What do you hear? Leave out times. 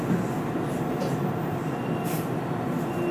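Hanshin electric train running, heard from inside the driver's cab: a steady rumble of wheels and motors.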